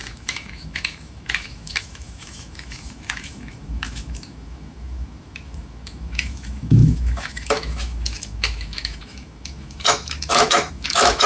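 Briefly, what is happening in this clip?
Plastic parts of a toy remote-control hand controller being handled and fitted together: faint handling noise with a single low thump.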